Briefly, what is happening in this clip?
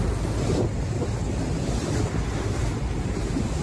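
Wind buffeting the microphone on the open deck of a moving boat, over the steady wash of river water along the hull, with a low rumble underneath.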